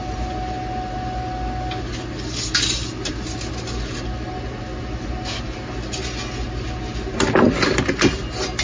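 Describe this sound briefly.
Metal clanks and clicks of quick-release bar clamps being set and tightened across a bent steel-strip ring on a workbench.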